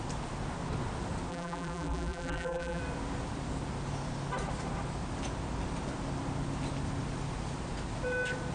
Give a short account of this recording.
Periodic beeps from overhead speakers along the Edmonds train platform warn commuters of the impending arrival of the southbound Everett-Mukilteo-Edmonds-Seattle passenger train, called the "Sounder." People can be heard queuing up to board the four cars, headed to exciting jobs downtown. The train pulls in, loads, and continues on its way.